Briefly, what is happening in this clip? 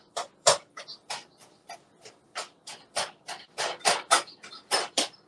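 A utensil knocking repeatedly against a mixing bowl while mashing cooked broccoli.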